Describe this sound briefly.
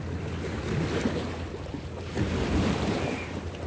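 Small bay waves lapping and washing at the shore.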